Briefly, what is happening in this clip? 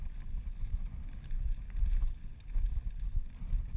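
Mountain bike riding fast down a dirt and gravel singletrack, with heavy wind rumble on the microphone, tyres rolling over gravel, and many short knocks and rattles from the bike over bumps.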